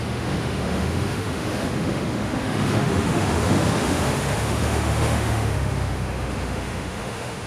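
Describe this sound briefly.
Off-road 4x4 trucks wading through a deep, flooded mud hole: engines pulling under load over the churning, sloshing rush of water pushed ahead of them. The water and engine noise swell and fade several times as the vehicles come through.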